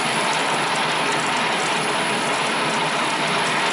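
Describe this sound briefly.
Three-strand rope twisting machine running, its spinning bobbin carrier and gearing making a loud, steady mechanical clatter of rapid ticks.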